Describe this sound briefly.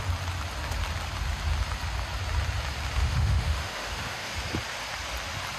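Rain falling steadily as an even hiss with scattered sharp drop ticks, over a low rumble that comes and goes.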